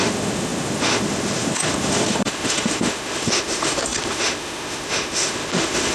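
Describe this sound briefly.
Small steel hand tools clicking and tapping against a freshly brazed carbide insert held in a vise.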